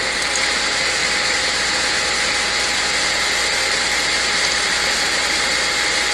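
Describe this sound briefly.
Steady background hiss with a few faint steady hum tones and no distinct sound events: the room tone of the recording.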